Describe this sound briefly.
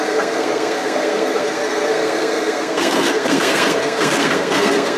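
Hydraulic power unit running with a steady hum.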